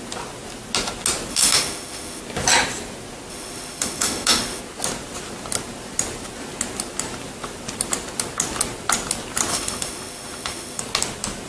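Gaming mouse's Omron microswitch buttons clicking: sharp, irregular small plastic clicks, several a second, beginning about half a second in, with a few louder clicks early on.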